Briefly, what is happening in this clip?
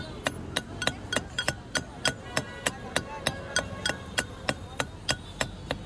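Pestle pounding chopped green banana and coriander into a mash in a black mortar.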